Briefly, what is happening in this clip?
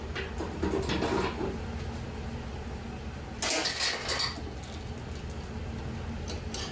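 Steel snowplow mount hardware being handled.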